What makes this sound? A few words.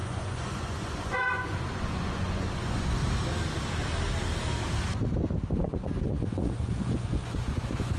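vehicle horn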